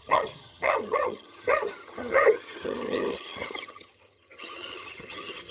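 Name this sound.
dog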